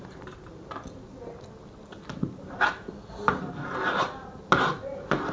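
Metal forks scraping and clicking against a serving tray while food is picked up. Quiet at first, with a run of clicks and scrapes from about halfway through.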